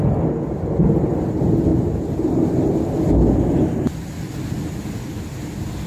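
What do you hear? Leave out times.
Thunder rolling in long low rumbles that swell and fade several times.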